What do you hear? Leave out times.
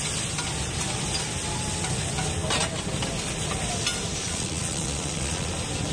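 Metal spatula stirring and scraping chopped vegetables frying on a large flat iron griddle, with a steady sizzle. There are occasional scrapes and clicks of the spatula on the plate.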